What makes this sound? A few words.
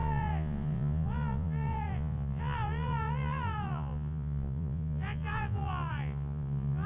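ATV engine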